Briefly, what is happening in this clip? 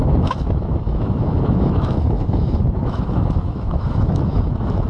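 Downhill mountain bike running fast over a dirt trail: wind buffeting the GoPro's microphone and tyres rumbling on the dirt, with occasional knocks from the bike over bumps.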